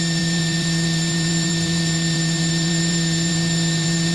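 Spindle of a YCM Supermax XV1020A CNC vertical machining center running at 10,000 RPM, its top speed: an even, steady whine made of several unchanging tones.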